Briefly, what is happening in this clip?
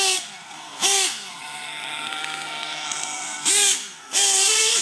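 Clockwork-modified Picco Boost .28 nitro RC engine running through a tuned pipe on its first tanks of fuel, while still being broken in. It revs up and down repeatedly, with many short high-pitched bursts of full throttle between stretches of lower, falling pitch.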